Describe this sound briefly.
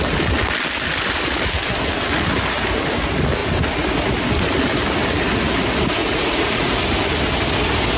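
Heavy thunderstorm rain pouring down steadily as a dense, even hiss, with a few sharp taps of drops striking something close by.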